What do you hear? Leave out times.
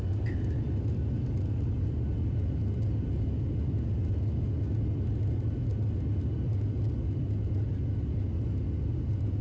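Steady low rumble in the cabin of a jet airliner rolling on the runway, its wing-mounted turbofan engines running.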